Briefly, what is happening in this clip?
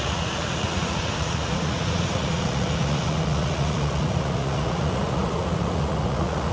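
Boeing 737-800's CFM56 jet engines running at low power as the airliner taxis past on a wet taxiway.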